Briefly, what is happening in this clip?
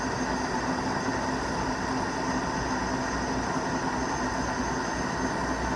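Lathe running with a boring bar cutting inside a steel tube: a steady machining noise with a high ringing tone.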